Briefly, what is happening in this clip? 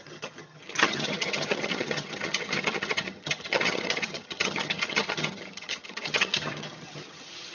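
Kitchen prep sounds: a plastic package rustling, and a knife chopping onion on a wooden cutting board in many quick, uneven strokes.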